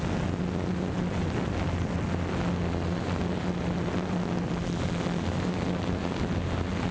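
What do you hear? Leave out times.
Tarot multirotor drone in flight, heard from its onboard camera: a steady hum from the motors and propellers, shifting slightly in pitch as it manoeuvres, with wind noise on the microphone.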